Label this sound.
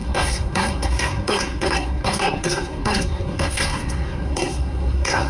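spoon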